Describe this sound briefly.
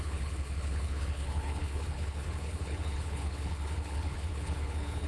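Boat engine idling, a loud, steady low hum that does not change.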